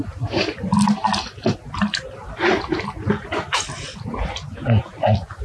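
Infant macaque suckling at its mother's nipple: irregular short wet sucking and smacking sounds.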